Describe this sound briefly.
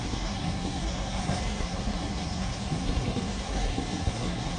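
Car engine idling, heard from inside the cabin while stopped in traffic: a steady low hum.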